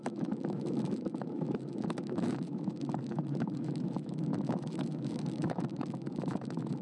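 Giant Trance X1 mountain bike riding over rough forest singletrack, heard through a phone mounted on its stem: a constant rumble of tyres and frame vibration with many sharp rattles and knocks as it hits roots and bumps, and wind buffeting the microphone.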